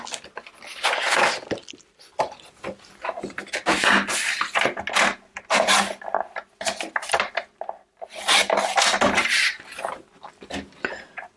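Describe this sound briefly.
Cardstock rustling and scraping as sheets are handled and slid into place on a paper trimmer.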